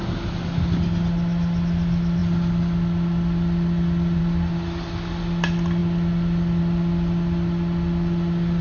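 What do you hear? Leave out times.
Rear-loader garbage truck's engine running with a steady drone.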